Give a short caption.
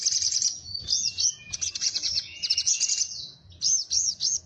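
Javan grey-throated white-eye (opior Jawa) singing.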